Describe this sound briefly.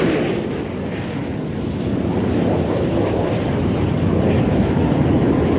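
Boeing 787 Dreamliner's twin Rolls-Royce Trent 1000 turbofans at takeoff power as the jet lifts off and climbs away, a continuous loud jet noise.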